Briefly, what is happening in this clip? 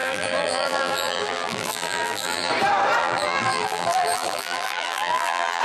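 Basketball game sounds echoing in a large gymnasium: a ball dribbled on the hardwood floor, with players, coaches and spectators calling out.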